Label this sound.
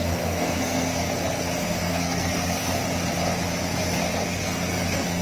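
thresher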